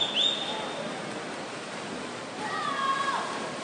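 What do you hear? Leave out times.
Swim-meet spectators cheering a race.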